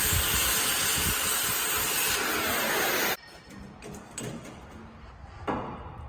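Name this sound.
cutting torch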